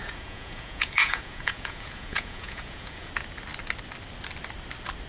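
Light plastic clicks and ticks from tweezers working a key's scissor mechanism on a white MacBook keyboard. A sharp click comes about a second in, then a dozen or so fainter ones at uneven intervals.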